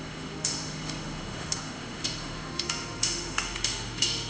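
Chopsticks clinking against a metal tabletop grill plate and bowl while meat is turned, a string of short ringing taps, about seven or eight in all, over a steady low hum.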